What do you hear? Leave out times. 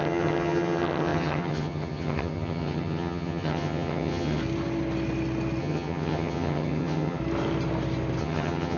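Hydrocal III hydraulic ballast tamping unit working, its vibrating tines driving and squeezing into the track ballast with a loud jackhammer-like rattle, over a steady engine drone from its central power unit.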